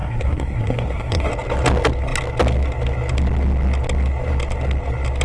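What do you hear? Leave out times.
Heavy wind rumble on an action camera's microphone as a cyclocross bike is ridden over rough grass.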